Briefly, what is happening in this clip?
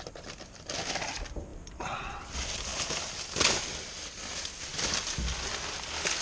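Plastic bin bags and bubble wrap rustling and crinkling as rubbish is rummaged through by hand, with occasional knocks against the bin.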